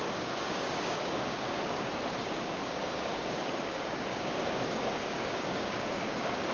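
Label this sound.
river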